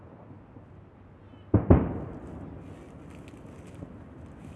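Two distant aerial firework shells bursting, two booms in quick succession about two seconds in that trail off over about a second.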